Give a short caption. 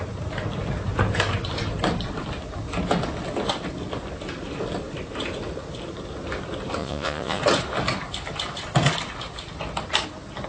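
Model railway tank locomotive reversing slowly with its coaches over pointwork: faint, irregular clicks and ticks of the wheels crossing rail joints and a single slip crossover, over a faint low motor hum.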